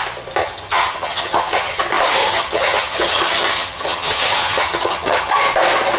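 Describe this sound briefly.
Plastic shrink wrap crinkling and tearing as it is pulled off a cardboard box, with irregular crackles and sharp taps of the box being handled and set down on a hard floor.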